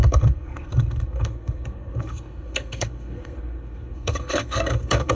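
White plastic router casing being handled and fitted back together: soft rubbing at first, then scattered sharp plastic clicks, with a quick run of louder clicks near the end.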